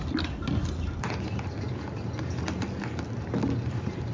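Wooden spoon stirring thick fluffy slime in a plastic tub, giving faint, irregular sticky clicks. The borax activator is setting the slime, and it is getting hard to stir.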